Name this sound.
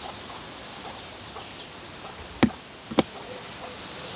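spoon on pot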